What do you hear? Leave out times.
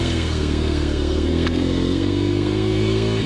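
Dirt bike engine running while riding a trail, its revs rising and falling with the throttle, with several brief drops in pitch where the throttle is rolled off or a gear is changed.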